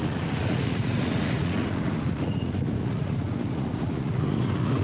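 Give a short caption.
Motorcycle racing engines running hard at high revs.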